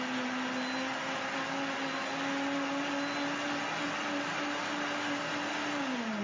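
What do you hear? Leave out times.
Homgeek 1450 W countertop blender's 2.25 hp motor running with liquid in the jar.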